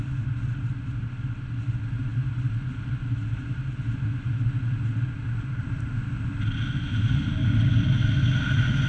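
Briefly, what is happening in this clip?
Steady low rumble of a car driving on a gravel road, heard from a camera fixed to the outside of the car, tyre, engine and wind noise together.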